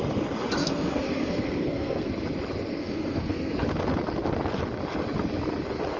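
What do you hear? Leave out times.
Caterpillar hydraulic excavator's diesel engine running under load as the bucket digs into sandy soil.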